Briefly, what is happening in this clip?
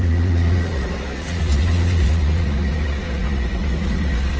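A 1996 Honda Civic EK hatchback running at low speed as it pulls forward into a garage.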